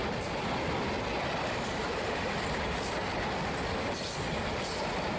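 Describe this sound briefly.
Grain hopper wagons of a freight train rolling past close by: the steady rumble and rattle of steel wheels on rail.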